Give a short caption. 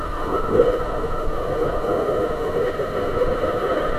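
Steady machine hum with several held tones, heard underwater through the water with a churning background.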